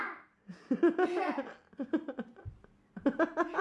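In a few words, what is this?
child laughter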